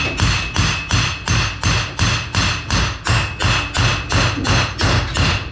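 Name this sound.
hammer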